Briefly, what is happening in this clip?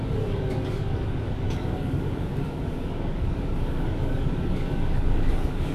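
MAN Lion's City city bus running.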